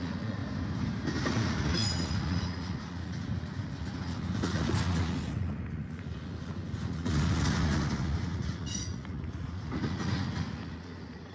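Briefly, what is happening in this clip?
BNSF double-stack intermodal train's well cars rolling past close by.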